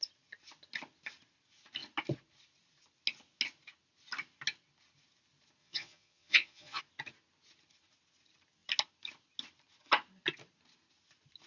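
A deck of tarot cards being shuffled by hand, the stiff cards giving faint, irregular flicks and taps, with a brief pause midway.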